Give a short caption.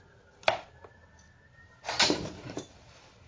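Small hard parts clicking and knocking on a workbench as they are handled.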